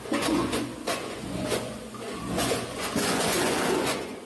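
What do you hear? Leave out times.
Multihead weigher running: stainless-steel hopper gates clacking open and shut and frozen chicken pieces knocking against the metal hoppers, a busy clatter of clicks and knocks. It comes in bursts.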